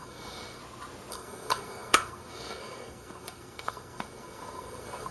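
A plastic stirrer clicking and scraping against the side of a plastic cup while stirring resin glue mixed with water into a paste. There are a few sharp, irregular clicks, the loudest two close together about two seconds in.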